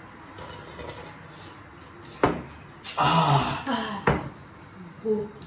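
Eating sounds at a table with bowls and utensils: two sharp knocks about two seconds apart, and between them a second of loud noise with a low voice in it.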